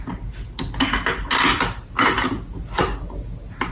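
Light metal clicks and scrapes of an SKS rifle's two-piece bolt being fitted back into the receiver by hand and slid forward, with a handful of separate clicks, the loudest about one and a half seconds in.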